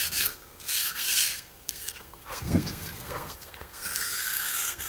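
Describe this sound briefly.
Folded 240-grit sandpaper rubbed by hand along the grout joints between floor tiles, scouring flush grout back down so the joints sit slightly recessed.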